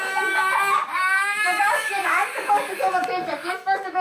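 A young child's high-pitched, drawn-out wailing cry for about two seconds, followed by overlapping children's voices.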